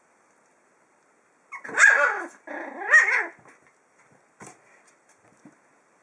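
Five-week-old puppies play-fighting: one gives two loud, growly yapping barks about one and a half seconds in, one straight after the other, followed by faint scuffling and clicks.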